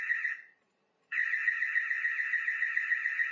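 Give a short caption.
Built-in siren of a Dahua TiOC DH-HDW3549-AS-PV camera sounding, set off by its video motion detection: a loud, high, rapidly warbling tone.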